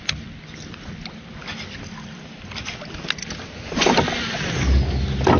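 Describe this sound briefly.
A baitcasting reel whirs as a topwater popper lure is cast, with the whir falling away as the spool slows, along with a few sharp clicks.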